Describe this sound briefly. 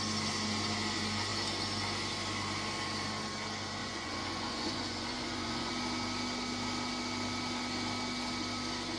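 PILOUS ARG 200 metal-cutting band saw running: the electric motor and gearbox hum with a steady whine from the blade.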